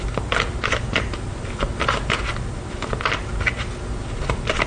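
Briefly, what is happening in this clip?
A deck of tarot cards being shuffled by hand, an overhand shuffle.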